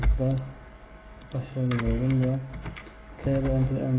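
Keystrokes on a computer keyboard, a scattering of sharp clicks, with a man's low, drawn-out voice that forms no clear words sounding over them at the start, in the middle and near the end.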